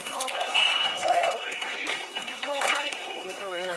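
Ball hockey players shouting and calling out, with sharp clacks of sticks on the ball and the plastic court during a scramble at the net. The loudest crack comes near three seconds in.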